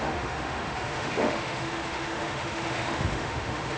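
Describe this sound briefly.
Aluminium sliding-window frame knocking lightly as it is set against stacked glass panes.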